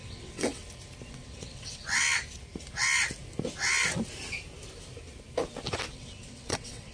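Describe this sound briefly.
Chickens calling faintly in the distance.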